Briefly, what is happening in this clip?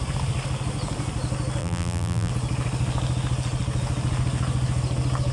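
Motorcycle engine running steadily at low speed, a low putter with a fast even pulse.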